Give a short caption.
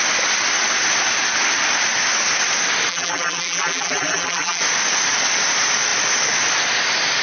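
Waterfall pouring into a rocky plunge pool, with the stream running over stones below: a steady, unbroken rush of falling water.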